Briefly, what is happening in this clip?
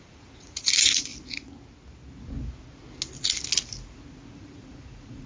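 Hong Kong ten-cent coins clinking together as they are handled and sorted one by one.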